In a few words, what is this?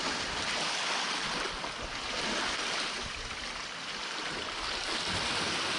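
ocean waves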